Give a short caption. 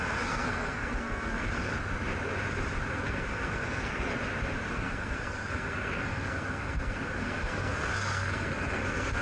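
Wind buffeting a helmet-mounted microphone over the steady running of a Honda CBF500's parallel-twin engine, ridden at town speed.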